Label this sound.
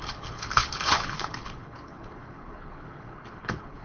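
trading cards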